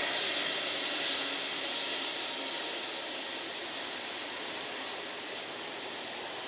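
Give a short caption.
Airbus A350 taxiing, its Rolls-Royce Trent XWB turbofans running at low power with a steady jet hiss and whine.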